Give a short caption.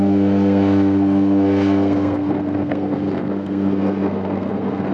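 De Havilland Canada DHC-3 Turbo Otter floatplane's turboprop engine and propeller at take-off power, a steady pitched drone over a rushing hiss as it skims across the water.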